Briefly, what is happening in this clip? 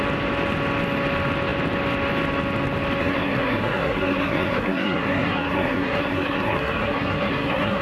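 Motorcycle engine running at a steady highway cruise, a constant hum of unchanging pitch, with heavy wind and road noise over it.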